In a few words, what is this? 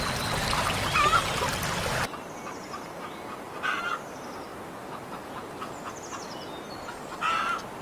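birds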